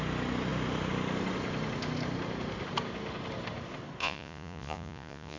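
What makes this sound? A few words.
vehicle engine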